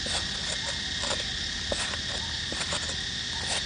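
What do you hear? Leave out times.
Steady high insect chorus droning throughout, with irregular dull knocks and scrapes from a knife blade being stabbed into dry soil to dig a hole.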